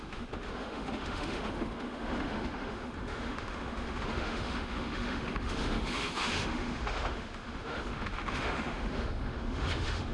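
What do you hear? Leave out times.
Wind buffeting the microphone of a camera on a mountain bike riding down a trail, with the continuous rumble and rattle of the bike over rough ground and frequent small knocks.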